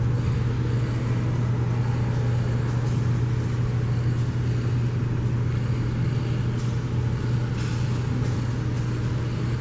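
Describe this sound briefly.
A steady low hum with a hiss over it. The ghost hunters present it as a disembodied voice crying.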